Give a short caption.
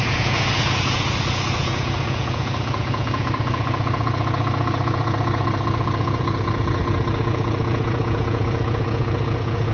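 Scania R500 truck's six-cylinder diesel engine idling steadily, a low even hum with a fine regular pulse.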